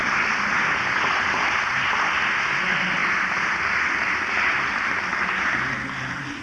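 Audience applauding, breaking out suddenly and dying away near the end.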